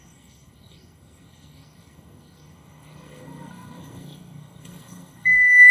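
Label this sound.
oriole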